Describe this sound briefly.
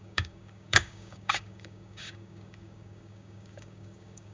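A plastic drink cup and plastic food container handled with sharp clicks and knocks, while a store-bought tapioca milk tea is opened and poured into the container. A steady low hum runs underneath.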